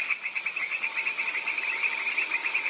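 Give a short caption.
A steady, high-pitched insect chorus: a dense, rapid pulsing trill that stays at one pitch throughout, over a fainter steady hiss.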